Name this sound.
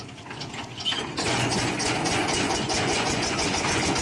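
concrete mixer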